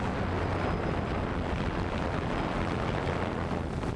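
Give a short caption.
DJI Phantom 2 quadcopter's motors and propellers humming steadily, heard through the GoPro camera mounted on it, with wind rushing on the microphone in the first part.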